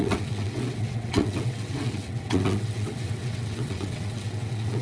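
Rice frying and sizzling in a nonstick frying pan while a wooden spatula stirs and scrapes it, with a few sharper scrapes in the first three seconds. A steady low hum runs underneath.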